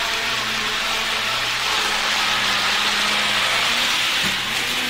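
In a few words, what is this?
model train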